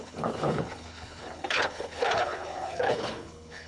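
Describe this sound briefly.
Wooden beehive parts and frames knocking and clattering as they are handled and lifted out of a cardboard box, over a steady low hum.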